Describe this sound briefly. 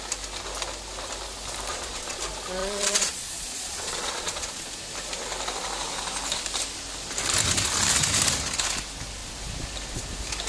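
Shop ambience.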